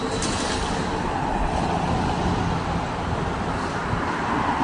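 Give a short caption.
Downtown street traffic.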